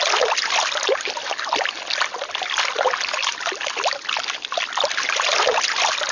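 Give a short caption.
Water splashing and sloshing in a plastic kiddie pool as a puppy paddles through it, in quick, irregular little splashes.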